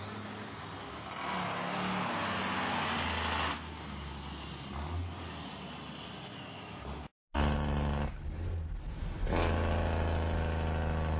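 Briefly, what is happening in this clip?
Heavy truck engines running and pulling, in several short clips cut one after another, broken by three brief dropouts.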